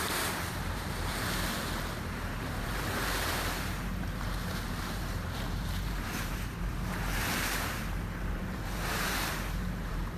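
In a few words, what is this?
boat bow wave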